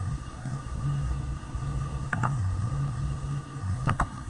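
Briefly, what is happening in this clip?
Steady low electrical hum of the recording setup.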